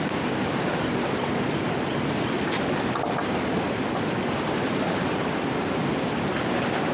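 Steady rushing of flowing river water.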